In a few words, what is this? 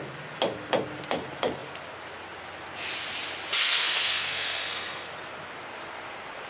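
knocks, air hiss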